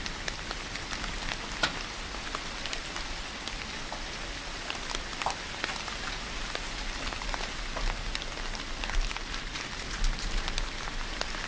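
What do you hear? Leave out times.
Steady rain-like patter with scattered small crackles and a low rumble underneath.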